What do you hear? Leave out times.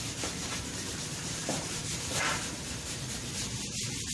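A cloth rag rubbing wood stain onto pine boards in faint, repeated wiping strokes.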